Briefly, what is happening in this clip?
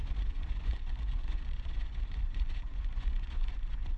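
Motorcycle at steady cruising speed: a constant engine drone mixed with wind rushing over a helmet-mounted microphone, with no change in speed.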